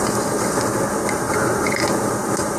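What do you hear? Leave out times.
Plastic fins of an Estes Ghost Chaser snap-together model rocket being pushed into the slots of the plastic fin can: light rubbing of plastic on plastic with a handful of sharp, scattered clicks.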